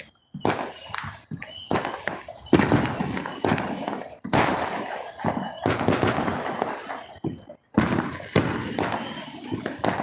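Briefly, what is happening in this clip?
Fireworks and firecrackers going off one after another, sharp bangs with crackling between them and hardly a pause.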